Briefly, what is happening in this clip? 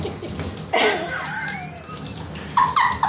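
Handheld shower spray running over a double yellow-headed Amazon parrot.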